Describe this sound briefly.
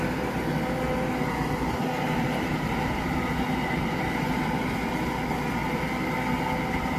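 Massey Ferguson tractor running under load with its PTO-driven forage harvester chopping standing corn for silage and blowing it into a trailer: a steady machine drone with a constant pitched whine.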